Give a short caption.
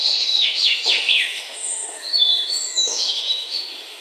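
Birds singing in three bouts of rapid, repeated high chirps.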